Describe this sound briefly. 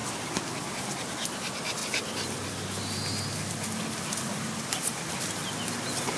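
Rottweiler puppies play-wrestling.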